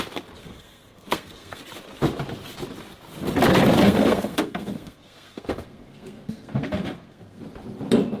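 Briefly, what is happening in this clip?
Handling noise of kit and objects being moved about.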